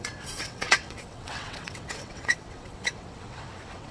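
Camp cookware and utensils being handled: a few sharp metallic clinks, the loudest about a second in, with a short rustle between them.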